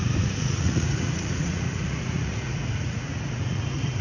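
Steady outdoor noise: a low rumble under a constant hiss.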